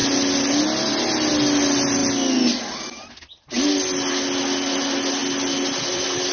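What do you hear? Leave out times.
Pressure washer running, a steady motor hum under the hiss of a high-pressure water jet spraying a car's engine bay.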